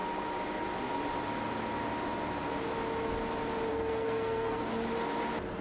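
Heavy machinery running steadily, with a held whining tone that comes in about halfway through and stops shortly before the end.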